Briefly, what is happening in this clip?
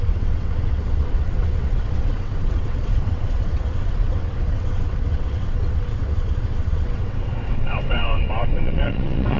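Kenworth T800 dump truck's diesel engine running, heard from inside the cab, its note rising and falling as the truck moves slowly through city traffic.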